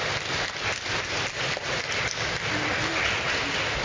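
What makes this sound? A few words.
applause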